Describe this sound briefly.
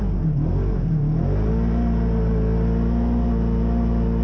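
Polaris RZR High Lifter side-by-side engine revving up and down several times while it is driven through snow.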